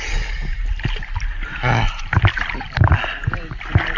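Sea water splashing and sloshing around a camera held at the surface, with a few sharp knocks and thumps, the loudest about three seconds in.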